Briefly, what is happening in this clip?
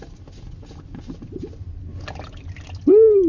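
Used engine oil running and dripping from a loosened spin-on oil filter into a plastic drain pan.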